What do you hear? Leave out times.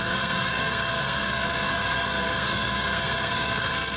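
Small water-circulation pump running steadily while it circulates water through an ultrasonic test tank, giving a whine made of several steady tones.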